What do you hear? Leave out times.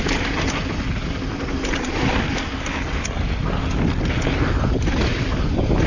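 Wind buffeting an action camera and a mountain bike rolling fast over a dirt flow trail, a steady low rush.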